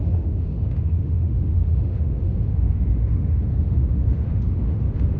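Shinkansen bullet train running, heard inside the passenger car as a steady low rumble.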